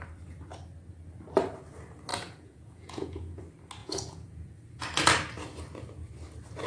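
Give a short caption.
A cardboard packaging insert handled by hands, with scattered clicks, scrapes and rustles as the fasteners on its back are worked loose.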